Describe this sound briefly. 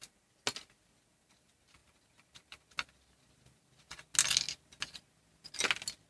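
Plastic and metal parts of a dismantled dome security camera being handled: scattered light clicks and taps.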